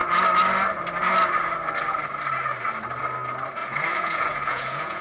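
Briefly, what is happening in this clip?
Honda Civic rally car's four-cylinder engine, heard from inside the cabin, pulling hard under full throttle. Its pitch climbs through each gear and drops sharply at the upshifts, with shorter lifts and re-acceleration through the corners.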